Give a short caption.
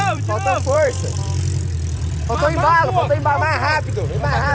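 Chevrolet Chevette's four-cylinder engine revving hard, its pitch climbing and falling several times as the rear-drive car struggles for grip and spins its wheels on dry grass.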